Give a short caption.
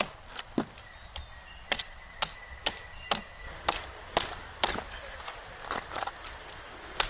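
A knife chopping repeatedly into a large sailfish while it is cut up.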